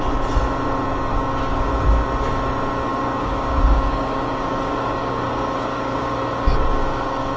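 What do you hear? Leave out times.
An 18 x 72 Landis universal cylindrical grinder running with a steady electric hum from its motors, holding several even tones.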